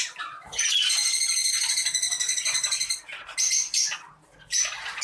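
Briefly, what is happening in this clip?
Caged Fischer's lovebirds giving rapid, shrill chirps and squawks in quick succession.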